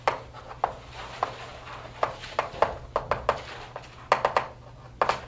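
Chalk writing on a blackboard: a dozen or more sharp, irregular taps and short scratches as the chalk strikes and drags across the slate. A faint low room hum runs underneath.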